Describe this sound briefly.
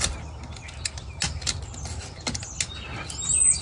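Utility knife trimming the ends of rubber plug strings on a punctured ag tire.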